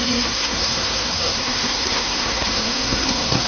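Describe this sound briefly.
A steady buzzing hum over hiss, with a few faint clicks scattered through it.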